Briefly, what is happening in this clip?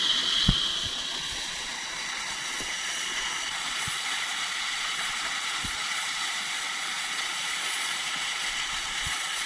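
Steady water noise.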